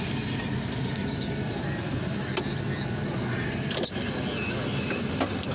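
Steady roar of roadside traffic and vehicle noise, with a sharp click about three and a half seconds in.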